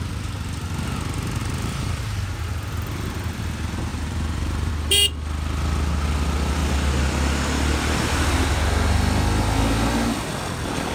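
Motorcycle engine running on the move, with one short horn beep about four and a half seconds in. The engine then grows louder for a few seconds and eases off near the end.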